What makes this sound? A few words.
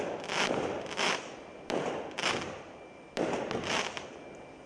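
firework cake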